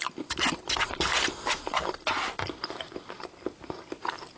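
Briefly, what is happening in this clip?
A person chewing food close to the microphone: irregular crunches and wet mouth clicks.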